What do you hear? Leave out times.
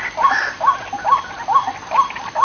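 White-breasted waterhen lure call.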